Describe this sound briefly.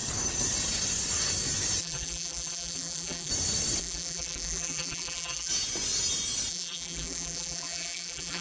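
Freight train of covered grain hopper cars rolling past, steel wheels on the rails with a thin, high-pitched squeal and a few clicks.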